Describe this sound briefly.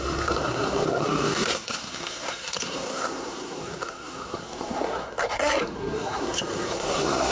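Skateboard wheels rolling on a concrete skatepark, a steady rumble that swells and fades, broken by several sharp board clacks and a grind along a concrete ledge.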